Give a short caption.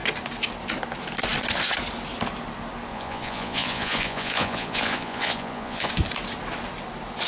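Cardboard box packaging and paper inserts being handled and lifted out: irregular rustling and crinkling of card and paper, with short pauses between.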